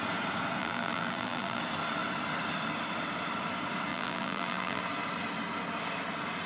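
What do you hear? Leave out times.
Crown Sumo rice combine harvester running steadily as it harvests.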